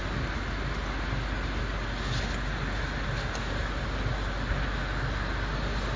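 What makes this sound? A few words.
pickup truck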